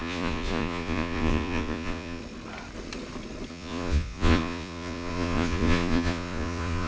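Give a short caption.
Mountain bike ridden over dirt, roots and rock on a singletrack trail.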